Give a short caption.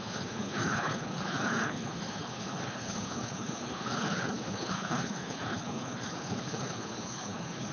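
Steady rush of wind through an open car window, buffeting the microphone, mixed with the noise of the moving car.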